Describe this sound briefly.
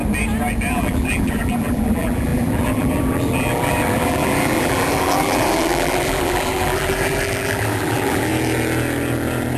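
A pack of late model stock cars racing on a paved oval, many V8 engines running together. Their pitch rises and falls in repeated swells as the cars accelerate down the straights and lift for the turns.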